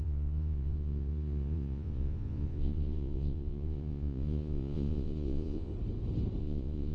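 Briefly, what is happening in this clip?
Honda Hornet CB600F's inline-four engine accelerating through the gears, its pitch climbing and dropping back at each shift.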